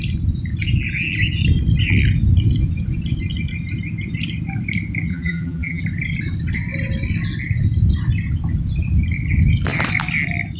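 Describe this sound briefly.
Small birds chirping and twittering in quick repeated notes over a steady low rumble.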